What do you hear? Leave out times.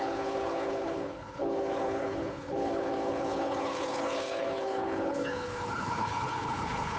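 Multi-tone air horn of a CSX freight train's lead diesel locomotive sounding for a grade crossing: a long blast, a short one and another long one.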